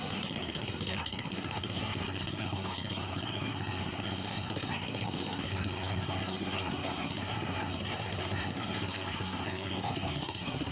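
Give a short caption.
Diesel engine running steadily, driving a corn sheller, mixed with a continuous rattling hiss of corn being threshed through the drum.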